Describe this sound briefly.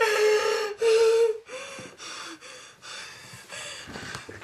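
A woman sobbing.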